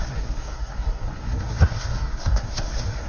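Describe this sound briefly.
Computer keyboard typing: scattered, irregular key clicks.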